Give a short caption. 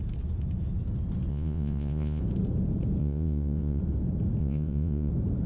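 Steady, loud rumble inside an airliner cabin as the plane rolls along the ground.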